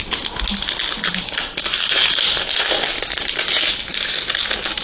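A foil-wrapped Donruss football card pack being crinkled and torn open by hand: a run of sharp crackles, thickest in the middle.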